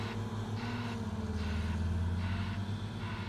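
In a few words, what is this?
earthmoving machinery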